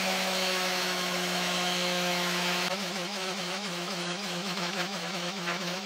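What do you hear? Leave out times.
Makita random orbital sander with a 180-grit disc running on pine, a faint steady hum.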